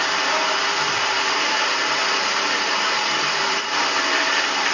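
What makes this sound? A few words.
milling machine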